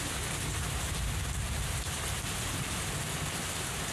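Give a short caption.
Steady heavy rain falling and running off a house.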